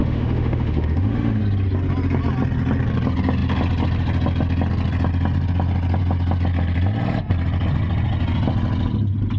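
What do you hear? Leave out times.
Demolition derby van's engine heard from inside its gutted cabin, running loud throughout and revving up and down as it drives around the arena.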